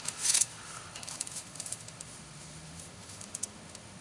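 Steel tape measure being pulled out and handled: a short metallic rattle about half a second in, then scattered light clicks.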